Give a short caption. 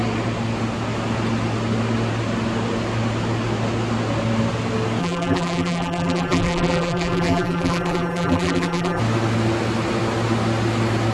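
Steady low hum of ventilation machinery: a constant drone with a fainter higher tone over it and an even hiss.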